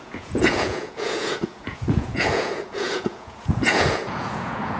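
A person breathing hard, several forceful exhalations a second or more apart, from the exertion of high-intensity gym intervals, with short low thuds among them. About four seconds in the breathing stops and a steady low background noise remains.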